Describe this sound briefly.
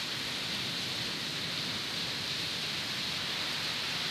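Heavy storm rain mixed with hail pelting down hard on paving and a porch roof, a loud, dense, unbroken hiss with a bright, high edge.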